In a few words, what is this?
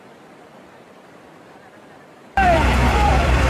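diesel engine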